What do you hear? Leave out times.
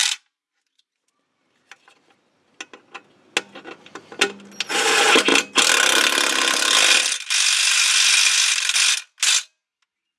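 Ratchet wrench clicking as the mounting bolts of an aluminum A-arm guard are tightened.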